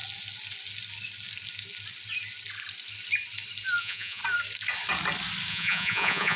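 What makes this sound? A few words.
frying food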